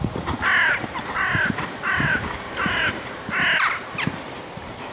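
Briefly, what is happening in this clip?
Hoofbeats of a ridden horse moving over an arena's sand footing.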